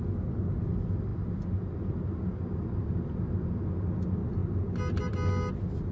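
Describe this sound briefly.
Steady, loud engine and road noise of a vehicle driving on a highway behind a cement tanker truck.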